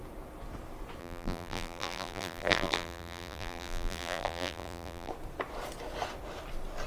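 Paper flour bag crinkling and rustling as it is handled over a plastic bowl and flour goes into the bowl, with irregular short crackles, the loudest about two and a half seconds in.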